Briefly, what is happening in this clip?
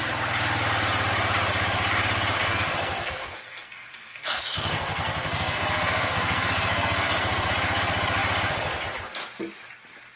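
Honda ATC200E Big Red's air-cooled single-cylinder four-stroke engine, started on its electric starter and running steadily.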